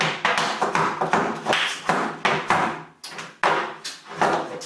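Tap shoes striking a wooden tap board in quick rhythmic strokes, several a second. After about three seconds the strokes come sparser and more spaced out.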